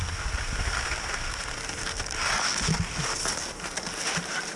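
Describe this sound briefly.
Rossignol Experience 88 Ti skis sliding and carving on groomed snow.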